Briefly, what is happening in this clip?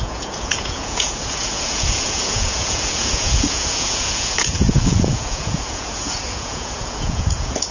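Slabs of dry tree bark being handled and laid down on a bed of dry leaves: scattered scrapes, rustles and light knocks.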